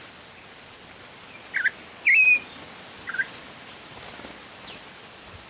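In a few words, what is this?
bird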